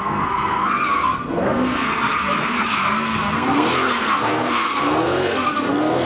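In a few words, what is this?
car engine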